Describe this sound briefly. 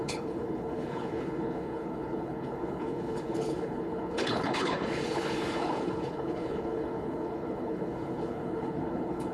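Wood knocking and clattering against a panel on a workbench as a long wooden straightedge is moved and laid down.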